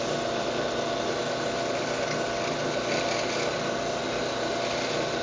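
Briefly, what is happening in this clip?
Benchtop drill press running steadily, spinning a sandpaper-roughened 3/16-inch stainless steel rod, with a scraping, rubbing sound as the small engine cylinder bores are worked on the rod to clear burrs and smooth them.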